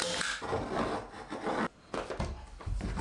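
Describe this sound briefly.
Irregular knocks, thuds and scraping from hands-on shower-base work: a PVC shower pan liner being fitted and cut, and mortar being mixed with a trowel in a plastic tub.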